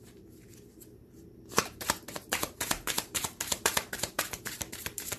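A deck of oracle cards being shuffled by hand: faint handling at first, then a run of rapid card clicks and slaps from about two seconds in.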